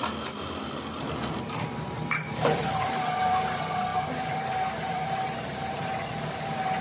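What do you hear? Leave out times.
Drill press motor running while the bit cuts into a cast brake cylinder body clamped in a jig, with a few sharp clicks.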